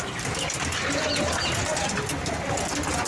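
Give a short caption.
Budgerigars chirping faintly in their cage.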